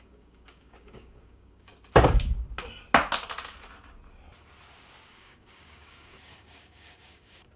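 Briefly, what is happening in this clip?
Sandpaper rubbed by hand in fast, even back-and-forth strokes over a wooden cabinet frame, smoothing out old hinge marks before priming.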